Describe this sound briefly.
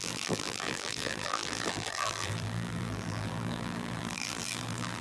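Large knife slicing through a grilled steak's charred crust on a wooden cutting board.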